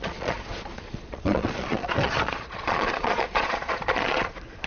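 Hot Wheels blister cards being handled, the plastic blisters and cardstock backs rustling and knocking against each other and the cardboard case in a run of short bursts.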